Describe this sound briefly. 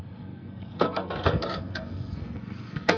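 Knapsack sprayer in use, its pump and spray lance giving four short spells of clicking and rattling over a steady faint hiss.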